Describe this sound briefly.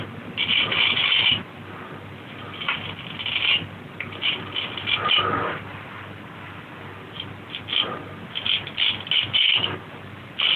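Marshall Wells Zenith Prince straight razor scraping through lathered stubble on the neck and jaw, a faint dry crackle. It comes in about eight short runs of strokes with brief pauses between.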